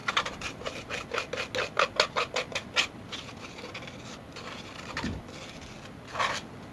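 Plastic spoon scraping a chocolate cream mixture out of a plastic mixing bowl: a quick run of scrapes, about five a second, for about three seconds. Fainter scraping follows, then a soft knock and one last scrape.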